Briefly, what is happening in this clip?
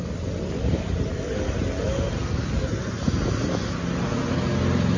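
Steady low rumble of riding a bicycle over a paved street.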